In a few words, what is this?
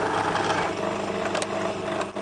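lathe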